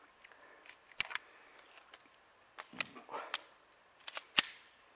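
A 9mm Glock 17 pistol firing a string of several shots, irregularly spaced, the loudest near the end.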